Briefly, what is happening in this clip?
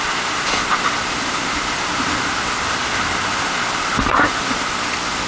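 Steady hiss of wind on the microphone with scattered short knocks and clicks from a sand scoop and metal detector being handled.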